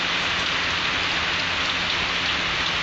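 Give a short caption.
Steady rain falling, a continuous even hiss with faint scattered drop ticks.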